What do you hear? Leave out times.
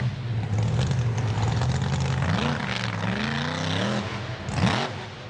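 Monster truck engine revving hard under load, its pitch repeatedly climbing and falling, with the sound dropping off sharply several times before it revs back up.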